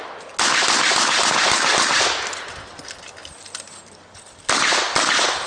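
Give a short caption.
Revolver fired in fast strings of several shots each.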